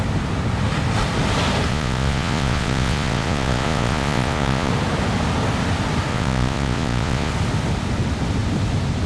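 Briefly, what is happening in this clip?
Ocean surf rushing and breaking, with wind rumbling on the microphone.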